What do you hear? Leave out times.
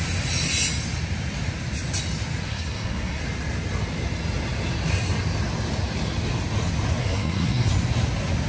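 CN freight train cars rolling past on the rails: a steady rumble of steel wheels on track.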